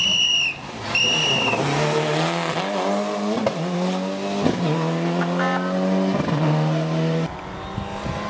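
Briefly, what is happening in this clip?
Lancia Delta HF Integrale's turbocharged four-cylinder engine revving hard through the gears: its pitch climbs again and again, broken by gear shifts, in two long pulls with a lift between them. A few short high squeals come over it.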